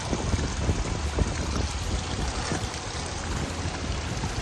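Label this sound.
stream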